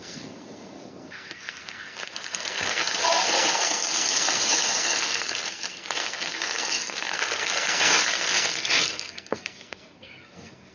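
Dry food pieces poured from a plastic bag into a bowl: a dense rattling hiss with the bag crinkling, swelling twice and stopping about eight and a half seconds in with a few sharp clicks.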